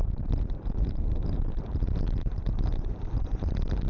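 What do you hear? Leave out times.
Heavy wind buffeting and road-vibration rumble on a bicycle-mounted camera's microphone while riding.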